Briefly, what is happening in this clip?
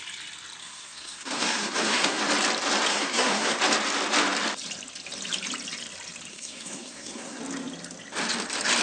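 Tap water running into a stainless steel bowl of Manila clams in a sink while a hand rubs and washes the shells.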